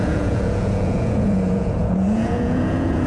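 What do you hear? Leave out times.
Speedway stock cars racing on a dirt oval.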